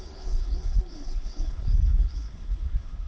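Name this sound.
bird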